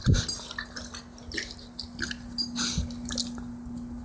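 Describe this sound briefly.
A dog panting hard and mouthing during rough play.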